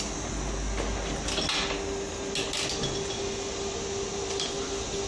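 Ring spanner clinking on a motorcycle fork's top cap as the cap is undone: a handful of sharp metal clicks, the loudest about two seconds in. A steady hum runs underneath.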